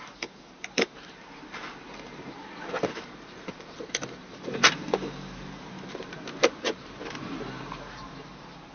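Scattered small clicks and taps of metal and hard plastic as a cordless drill's motor is handled and pried apart with a flat metal tool.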